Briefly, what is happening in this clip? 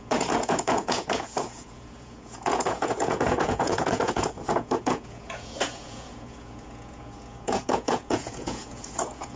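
The plastic packaging of a boxed toy make-up and accessory set being handled: several bursts of rapid crackling and clicking.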